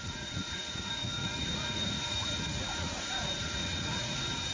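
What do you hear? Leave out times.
A New Zealand Ja class steam locomotive, number 1271, standing with steam hissing and a set of steady high whining tones held throughout, under a low murmur of crowd chatter.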